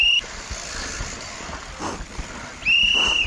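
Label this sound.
whistle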